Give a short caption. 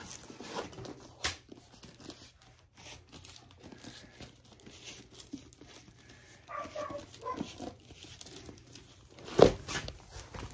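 A diamond painting canvas in its plastic film and the packing paper rustling and crinkling as they are unrolled and handled.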